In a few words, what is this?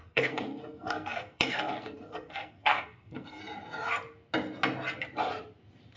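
ladle stirring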